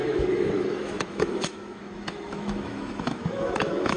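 Gas hob's spark igniter clicking, about ten sharp clicks at uneven intervals, as the burner under the saucepan is lit.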